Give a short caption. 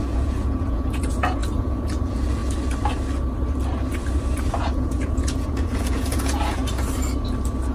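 Spoons scraping and clicking against a griddle pan as food is scooped and stirred.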